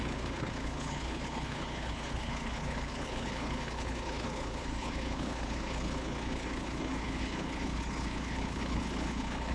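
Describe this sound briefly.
Frontier OS27 portable bandsaw mill running, its small petrol engine driving the band blade through a Douglas fir log.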